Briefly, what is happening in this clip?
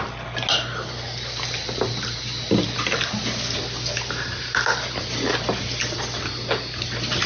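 Spoon and fork clinking and scraping against ceramic plates and bowls during a meal: scattered light knocks.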